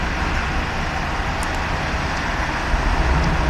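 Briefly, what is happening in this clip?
Steady outdoor rumble of vehicle engines and traffic, with idling emergency vehicles in the lot.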